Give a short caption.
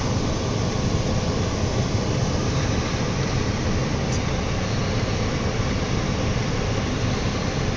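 Steady low rumble of a car driving slowly, engine and road noise heard from inside the cabin.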